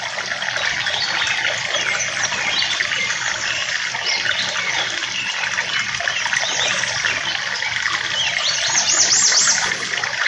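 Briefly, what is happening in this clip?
A faint, steady trickle of spilling water.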